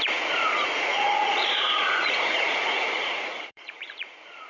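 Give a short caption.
Birdsong ambience: a few short bird chirps and calls over a steady high hiss.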